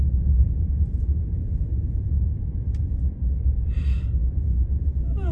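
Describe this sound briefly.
Car driving on a wet road, heard from inside the cabin: a steady low rumble of tyres and engine.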